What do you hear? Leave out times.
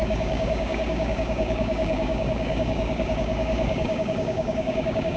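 Bass boat's outboard motor running under way with a steady whine over its rumble.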